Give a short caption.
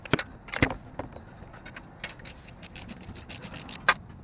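Scattered metallic clicks, clinks and scrapes of hands and tools working under a car, near the exhaust pipe and oil pan.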